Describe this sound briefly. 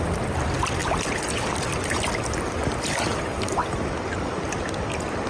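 Steady rush of a shallow, rocky river flowing.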